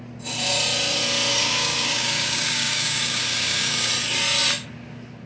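A power tool runs steadily for about four seconds, a hissing whir that starts about half a second in and cuts off sharply.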